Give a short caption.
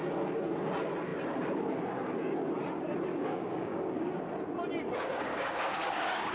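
KAI T-50B Golden Eagle jet trainers flying a low aerobatic display, their single turbofan engines running loud and continuous. The noise swells and fades as they pass.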